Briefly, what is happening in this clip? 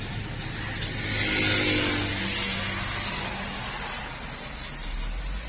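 Steady machine noise with a constant hiss at a car-wash bay, heard from inside the car.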